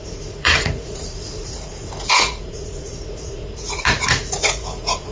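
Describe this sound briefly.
Intermittent rustling and light clicks of small packaged craft items being handled and shifted: about a dozen short, separate sounds with quiet gaps between them.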